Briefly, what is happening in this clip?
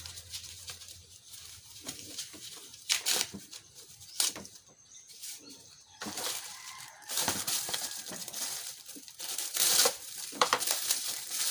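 Crinkling and rustling of plastic wrapping and protective film as a welding mask and its dark shield are unwrapped by hand, with scattered small handling clicks.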